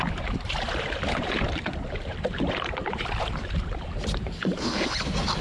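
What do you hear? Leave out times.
Wind buffeting the microphone and small waves slapping against a jetski's hull, with frequent irregular knocks and splashes.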